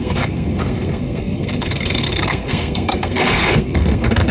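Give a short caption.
Large craft scissors cutting along a paper envelope blank: a run of short, crisp snips with some paper rustle between them.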